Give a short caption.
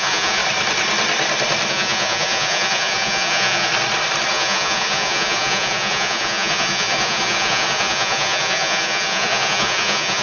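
Electric hand mixer running steadily at a high speed, its twin beaters whirring through cake batter in a bowl.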